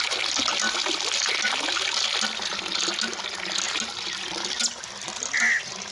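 Water running from a pipe and splashing into a tub, with scattered sharp clicks and splashes as a goat drinks from the stream. A short high call sounds near the end.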